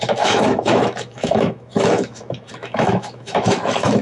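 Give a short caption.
Plastic makeup-wipe packet being handled and opened, a series of irregular rustles and crinkles as a wipe is pulled out.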